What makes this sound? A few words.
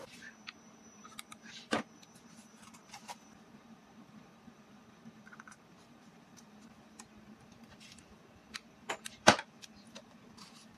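paper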